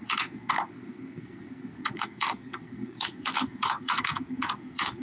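Typing on a computer keyboard: separate keystrokes, two near the start, then a pause of over a second, then a halting run of about a dozen keys at a few per second.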